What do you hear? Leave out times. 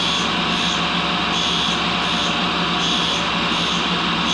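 Tool and cutter grinder running steadily with a motor hum.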